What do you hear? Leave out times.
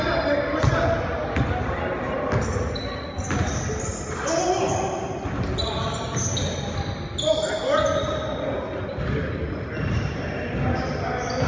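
Basketball game on a hardwood gym floor: the ball bouncing, sneakers squeaking and players shouting to one another, all echoing in a large hall.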